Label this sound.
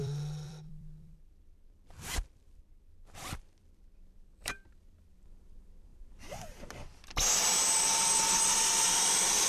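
vacuum cleaner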